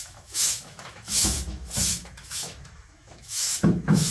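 Short straw hand broom sweeping a bare cement floor in quick swishing strokes, a little over half a second apart, with a short pause about three seconds in. Near the end there is a louder bump.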